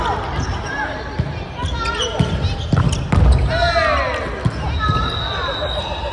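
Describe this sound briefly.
Indoor volleyball play in a large gym: players calling out, a few sharp thuds of the ball being struck, and short squeals of sneakers on the court floor, all echoing in the hall.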